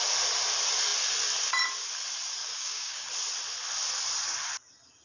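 Wet masala paste of ground garlic, ginger, onion and green chilli, just poured into hot oil in a kadai, sizzling hard with a steady hiss. The sizzle stops abruptly near the end.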